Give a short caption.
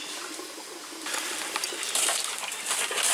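Shallow rocky creek trickling steadily over stones.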